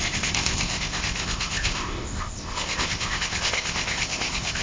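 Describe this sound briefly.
Hand drill spindle twisted rapidly back and forth in the notch of a wooden hearth board: a fast, rhythmic wood-on-wood scraping friction, the drilling that heats the wood toward an ember.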